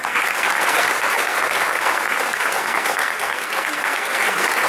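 Audience and choir applauding: dense clapping that breaks out at once and holds steady.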